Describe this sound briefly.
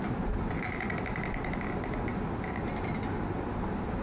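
Hot glue gun being squeezed, its trigger and feed mechanism giving short bursts of rapid creaky clicking as the glue stick is pushed through.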